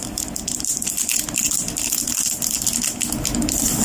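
Thin clear plastic packaging sleeve crinkling and crackling as a toy makeup brush is worked out of it. The crackles come thick and irregular for about three seconds, then thin out.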